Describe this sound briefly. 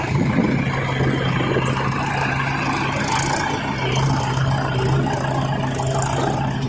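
Diesel engines of a JCB backhoe loader and a tractor running steadily, with mechanical rattling.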